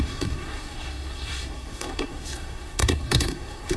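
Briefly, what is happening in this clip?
Computer keyboard typing: scattered single keystrokes in small runs.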